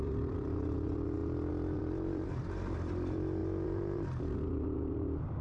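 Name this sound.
motorcycle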